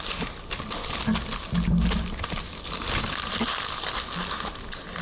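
Paper burger wrappers crinkling as the burgers are handled, with scattered light ticks and a low bump about one and a half seconds in.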